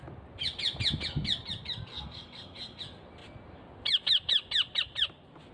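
Parrot giving two runs of quick, repeated falling screeches. The first run fades out, and the second, about three and a half seconds in, is louder.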